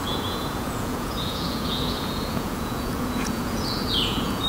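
Woodland ambience: small birds singing with short high chirps and a falling phrase about four seconds in, over a steady low background rush.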